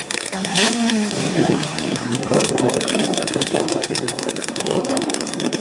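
Motorcycle engine running with a fast pulsing exhaust, revved up about half a second in and then held at high revs.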